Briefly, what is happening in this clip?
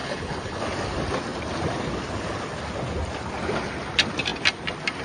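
Sea waves washing and splashing against the rocks of a breakwater, with wind buffeting the microphone.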